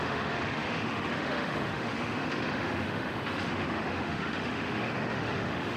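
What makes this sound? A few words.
freight train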